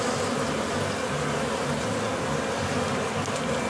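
Honey bees from a strong colony buzzing steadily around an opened hive, many wingbeats blending into one continuous hum.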